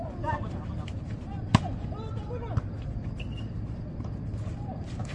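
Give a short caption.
Volleyball rally.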